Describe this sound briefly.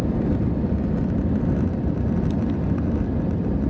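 Steady roar of an Airbus A320's CFM56-5B turbofan engines and rushing air, heard inside the cabin from a window seat over the wing during the climb.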